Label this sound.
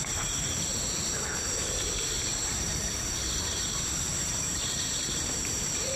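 insects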